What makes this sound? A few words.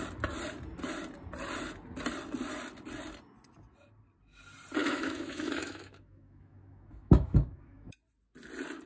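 wooden spoon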